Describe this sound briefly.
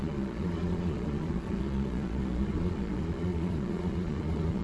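Steady hum of lab equipment: one constant low tone over a broad low rumble, with no change in pitch or level.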